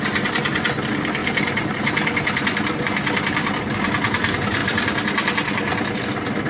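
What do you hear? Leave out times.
Scroll saw running steadily, its blade stroking rapidly up and down as it cuts a round hole in a stiff board.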